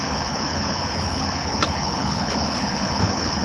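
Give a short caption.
A steady, high-pitched chorus of crickets.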